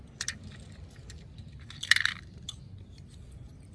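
Light clicks and knocks of small die-cast metal toy cars being handled and set down on a concrete ledge, the loudest knock about two seconds in, over a low steady background rumble.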